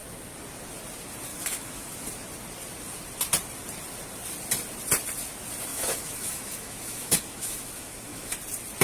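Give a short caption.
Plastic stretch wrap and bubble wrap crinkling and tearing as a box cutter slices through them on a cardboard parcel.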